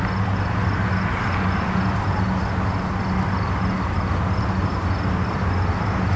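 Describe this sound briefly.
A steady low mechanical hum with a faint, fast, even ticking high above it.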